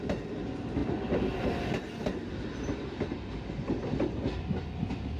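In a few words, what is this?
train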